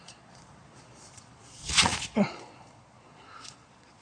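A short whoosh about halfway through as a disc golf forehand throw is made, with a smaller sound just after it; otherwise faint outdoor background.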